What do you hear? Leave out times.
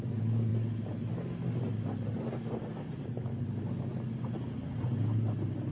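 Off-road SUV engine revving up and down under load as it climbs a steep, rocky slope, its pitch repeatedly rising and falling. Scattered clicks and crunches, typical of tyres on loose stones, run through it.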